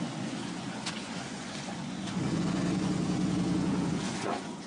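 Dodge Dakota pickup's engine pulling the truck through mud ruts at low speed, the throttle opening up about halfway through and held for a couple of seconds. A brief sharp sound with a falling pitch cuts in near the end.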